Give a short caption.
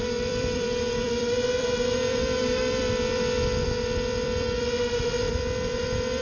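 Racing quadcopter's motors and propellers whining steadily right beside the on-board camera, the pitch wavering slightly as the throttle changes in flight.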